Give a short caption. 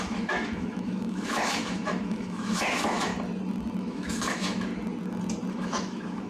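Kitchen handling sounds: irregular knocks and clicks, about a dozen scattered through, over a steady low hum.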